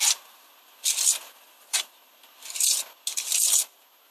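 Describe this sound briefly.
Steel pointing trowel scraping mortar off a hawk and pressing it into brick joints: a run of short, irregular scrapes.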